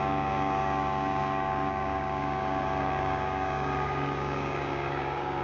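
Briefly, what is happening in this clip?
Paramotor's engine and propeller running steadily in flight.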